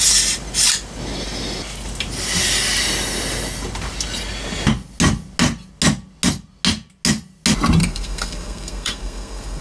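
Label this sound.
angle grinder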